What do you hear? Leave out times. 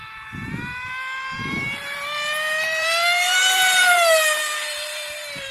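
Electric FPV flying wing's brushless motor and propeller whining as it flies past.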